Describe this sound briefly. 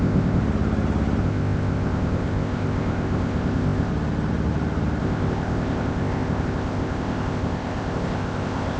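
The engine of a 1963 Chevrolet Impala SS running steadily under load as the car accelerates at highway speed, heard from inside the cabin along with road noise.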